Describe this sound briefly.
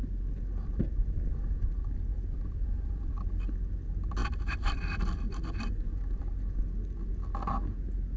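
Handling noise from the camera being carried and rubbed against a jacket.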